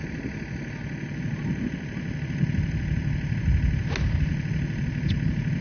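An 8 iron striking a golf ball off fairway turf: one sharp crack of club on ball about three and a half seconds in, over a steady low rumble.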